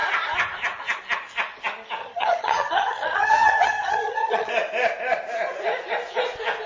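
Laughter: a quick run of short laughs, about five a second, turning into higher, drawn-out pitched laughs about halfway through.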